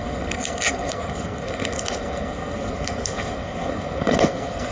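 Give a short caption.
Fingers picking and scratching at the seal stickers and cardboard of a Samsung Galaxy S22 phone box: scattered sharp clicks and scratches, a few of them louder taps.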